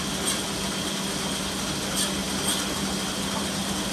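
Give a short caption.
Large sawmill band saw running with a steady motor hum as its blade cuts through a willow log.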